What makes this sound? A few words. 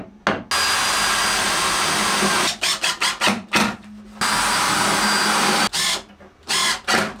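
drill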